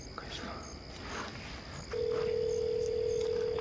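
A telephone tone from a mobile phone as a call is placed: one steady beep held for about two seconds, starting about halfway in.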